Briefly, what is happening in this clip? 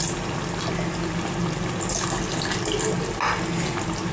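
Tamarind water poured in a thin stream into a pot of simmering sambar, trickling and splashing onto the surface.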